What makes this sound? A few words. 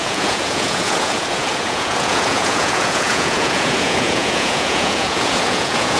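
ocean waves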